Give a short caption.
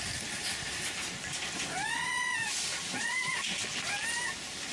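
Caged farmed fox whining: four short rising-and-falling whines.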